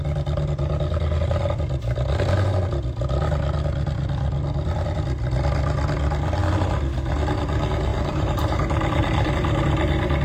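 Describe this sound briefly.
Ferrari sports car's engine idling steadily.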